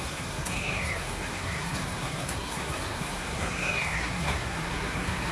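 Two dogs tussling and chasing on a lawn: quick paw footfalls and scuffling on the grass over a steady outdoor background hum, with a few short falling chirps.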